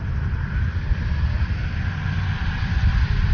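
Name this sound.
RC airplane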